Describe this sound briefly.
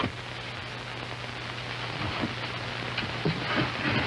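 Rummaging through a wooden chest.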